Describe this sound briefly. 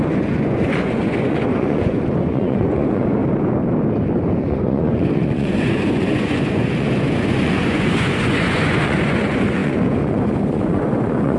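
Small Caribbean waves washing up over sand at the water's edge, over a steady low rumble of wind on the microphone.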